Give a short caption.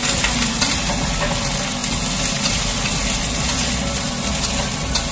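Cauliflower florets dropped into hot oil and garlic in a wok, setting off a sizzle that starts suddenly and runs on steadily as they are stir-fried, with a metal spatula scraping and clicking against the wok a few times.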